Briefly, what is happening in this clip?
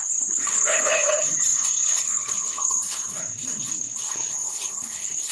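Crickets trilling in one steady, unbroken high note, with faint voices in the background.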